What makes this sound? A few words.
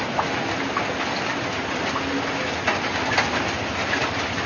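dove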